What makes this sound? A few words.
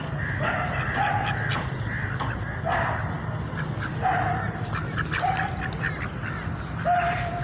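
duck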